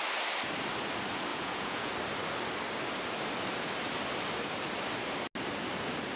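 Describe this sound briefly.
Steady rush of whitewater rapids tumbling over boulders in a rocky gorge.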